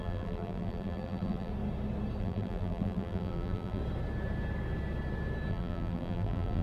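Steady low drone of a small helicopter in flight.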